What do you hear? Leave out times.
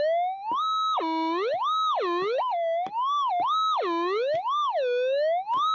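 Minelab GPZ 7000 metal detector's audio.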